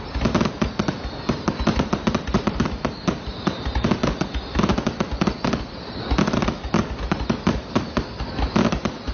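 Aerial fireworks going off in a dense, continuous barrage of bangs and crackles, many reports a second.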